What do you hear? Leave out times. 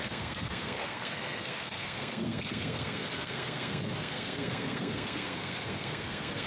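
Rain mixed with small hail falling steadily: a dense, even hiss with many small sharp ticks of hailstones striking the paving and hard surfaces.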